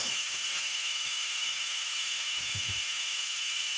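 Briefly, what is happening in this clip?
Instant Pot steam release valve venting pressurised steam in a loud, steady hiss that starts abruptly as the handle is turned to the venting position. This is a manual quick release while the pot is still under pressure.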